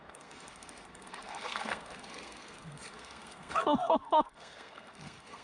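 Fast river current rushing past, a steady watery hiss that swells a little about one and a half seconds in. A man's voice calls out briefly about three and a half seconds in.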